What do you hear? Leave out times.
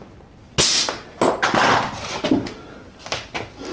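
Wooden mantel boards being handled and fitted against a wooden frame: scattered knocks and taps.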